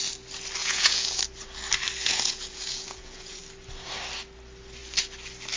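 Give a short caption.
Gloved fingers crushing a brick of Sahara dry floral foam soaked with baking soda and glitter: irregular crunches and crumbling, with a few sharp cracks. A steady hum runs underneath.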